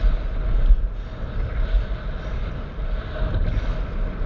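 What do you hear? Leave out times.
Wind buffeting an action camera's microphone with a steady low rumble, over sea water lapping and splashing around a stand-up paddleboard.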